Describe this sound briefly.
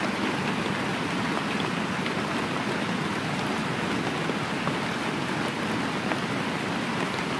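Steady rain falling, with an occasional sharper tick.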